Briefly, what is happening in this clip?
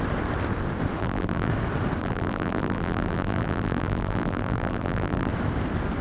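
Wind rushing over the microphone of a Bixler 3 foam RC plane's onboard camera in flight.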